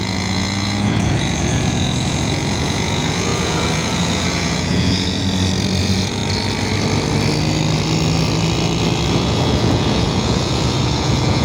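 Two-stroke auto-rickshaw engines running hard at speed in a race, a steady loud buzz mixed with rushing wind and road noise.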